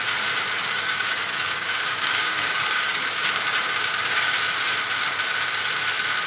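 Steady, even whirring noise with a faint steady tone and a light rattle, from an electric fan running.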